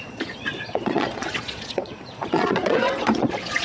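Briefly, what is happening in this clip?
Water splashing and dishes clinking as they are washed in a water-filled plastic basin.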